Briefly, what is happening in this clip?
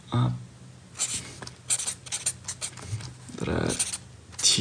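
Pen writing on spiral-notebook paper: a run of short, scratchy strokes as a word is written out by hand.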